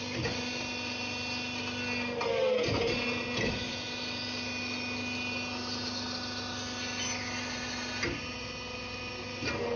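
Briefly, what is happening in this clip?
Steady machinery hum held at several pitches, with a few knocks and clatters.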